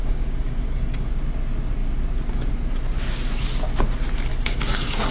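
Paper rustling and a soft click as a picture book is handled, about three seconds in and again near the end, over a steady low hum.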